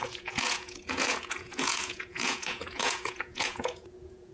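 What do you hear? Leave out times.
Close-miked tanghulu, fruit coated in a thin hard sugar shell, being bitten.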